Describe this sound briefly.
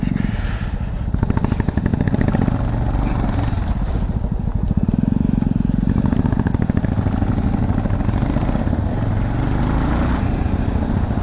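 Motorcycle being ridden along a road, its engine running steadily under a loud low rumble.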